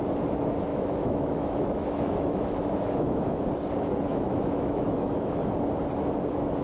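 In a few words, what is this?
RC airplane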